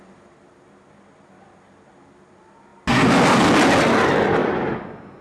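A sudden loud blast about three seconds in, its rushing roar holding for nearly two seconds before dying away.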